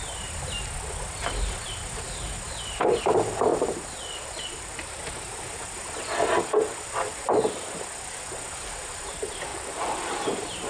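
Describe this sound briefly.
Insects buzzing steadily and high-pitched throughout.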